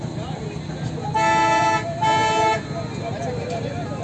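A vehicle horn honked twice: two steady blasts of about half a second each, a quarter-second apart.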